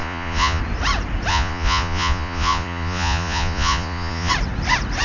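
Eachine Tyro 79S FPV racing quadcopter's brushless motors and propellers whining in quick throttle blips, the pitch rising and falling over and over, a few times a second.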